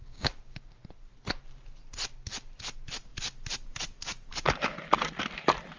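Hoof pick and its stiff brush scraping and brushing dirt out of the sole of a bare, unshod horse hoof in quick strokes, about four or five a second at their fastest. A few scattered footfalls follow near the end.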